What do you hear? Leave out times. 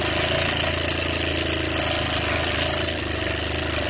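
Homemade electric scissors: a small DC motor running steadily, its crank disc working the scissor blades open and shut as paper is cut.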